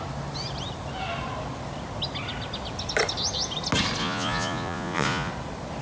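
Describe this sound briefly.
A basketball bouncing on a hard court.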